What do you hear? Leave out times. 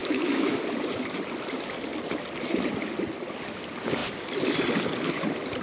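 River water running steadily past the microphone, swelling and easing unevenly, with a few short clicks.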